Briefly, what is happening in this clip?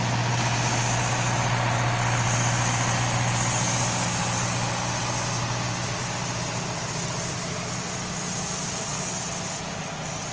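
Zetor Proxima 120 tractor's diesel engine running steadily under load while spraying.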